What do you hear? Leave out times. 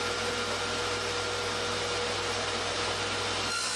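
Table saw running with a steady whine and crosscutting plywood blanks on a crosscut sled.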